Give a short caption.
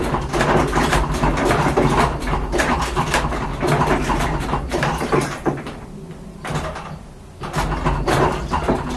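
Washing machine mid-cycle: the drum turns with wet laundry and water sloshing over a steady motor hum.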